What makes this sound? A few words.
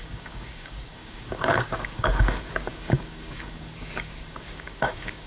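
knocks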